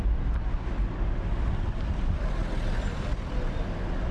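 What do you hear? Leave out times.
Motor vehicle noise: a steady low rumble with no clear events.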